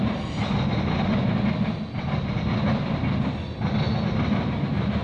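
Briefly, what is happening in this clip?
Covered hopper cars of a CSX freight grain train rolling past, with a steady rumble of wheels on rail broken by a regular clickety-clack as the car trucks pass over the rail joints.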